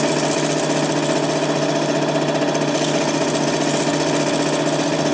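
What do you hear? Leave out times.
Super 8 film projector running: a steady mechanical hum with several even tones under a constant hiss.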